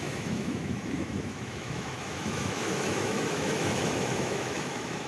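Small waves washing in over a rocky, pebbly shore, a steady surf with wind on the microphone.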